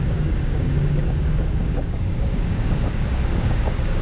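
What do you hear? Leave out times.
Steady low rumble of a moving bus heard from inside the cabin.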